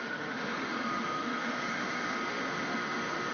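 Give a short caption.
Sony BVH-3100 one-inch Type C video tape recorder starting up: two or three clicks.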